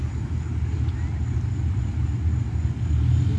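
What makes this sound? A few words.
engine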